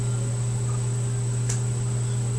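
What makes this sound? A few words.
electrical hum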